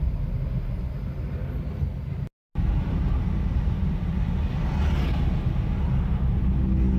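Steady low rumble of a car's engine and road noise heard from inside the cabin while driving in city traffic, with a louder swell of passing traffic noise a little past the middle. The sound cuts out for a moment about two and a half seconds in.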